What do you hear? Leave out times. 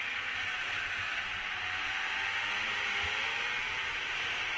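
Mini moto's small engine revving up and falling back again and again as it is ridden round a track.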